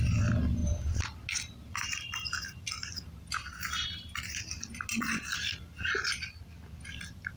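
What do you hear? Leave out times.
Spoon stirring a wet paste of soaked slate pencil pieces in a steel bowl.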